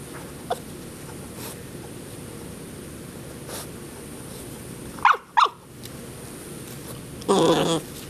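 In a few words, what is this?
puppy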